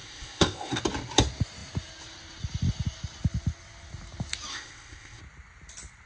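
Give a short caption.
Irregular low thumps of footsteps and handheld-camera handling.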